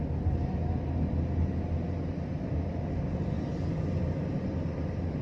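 A car driving along, heard from inside the cabin: a steady low rumble of engine and road noise.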